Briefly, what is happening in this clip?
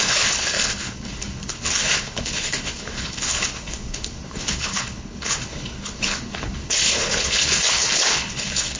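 Foil trading-card pack wrappers crinkling and tearing as packs are ripped open by hand, in irregular bursts of crackle.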